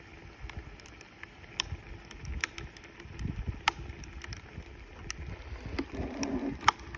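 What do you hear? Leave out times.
Liquid nitrogen boiling under a plastic ice-cube tray.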